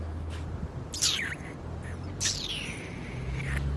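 A bird calling twice: a short high call sliding down in pitch about a second in, then a longer one that slides down and holds. A low steady hum runs underneath.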